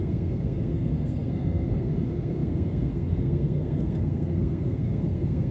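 Steady cabin noise of a Boeing 737-900 on its descent, heard from a window seat over the wing: the rush of airflow and the CFM56-7B turbofans as an even, deep rumble, with a faint thin whine held above it.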